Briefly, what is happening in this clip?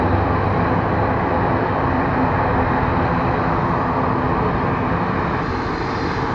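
Boeing 737 MAX 8's CFM LEAP-1B turbofan engines running at taxi power as the jet rolls past, a steady engine whine.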